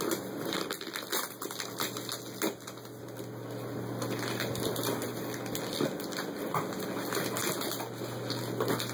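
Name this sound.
wrapping paper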